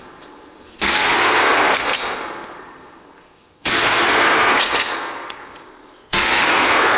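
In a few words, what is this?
shotgun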